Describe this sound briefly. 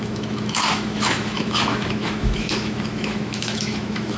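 Crisp crunching and crackling from chewing Flamin' Hot Cheetos.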